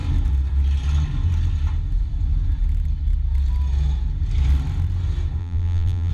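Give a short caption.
Demolition derby vehicle's engine running and revving hard, heard from inside its stripped cabin, with the body rattling.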